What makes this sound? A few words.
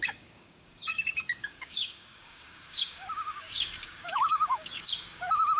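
bird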